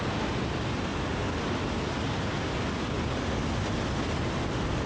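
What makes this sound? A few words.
ocean waves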